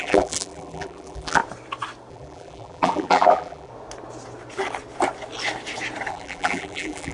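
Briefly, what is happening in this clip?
Cardboard trading-card boxes being handled and opened by hand.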